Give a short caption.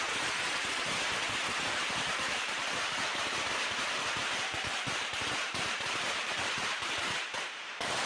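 A long string of Chinese firecrackers exploding in a rapid, unbroken crackle of pops.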